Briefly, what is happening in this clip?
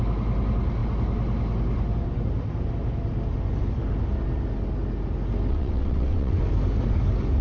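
Scania OmniCity single-deck bus heard from inside the passenger saloon while driving. The engine's low drone shifts pitch in steps several times, and there is steady road noise underneath.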